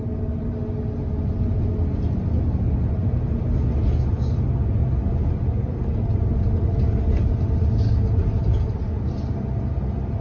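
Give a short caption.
Intercity coach at highway speed, heard from inside the cabin.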